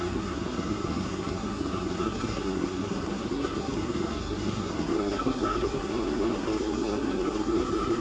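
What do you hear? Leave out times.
Centrifugal pump on a Plint dual-pump test rig running with a steady mechanical hum, being sped up from about 1100 to 1600 rpm as its speed control is turned. The hum grows gradually louder as the speed rises.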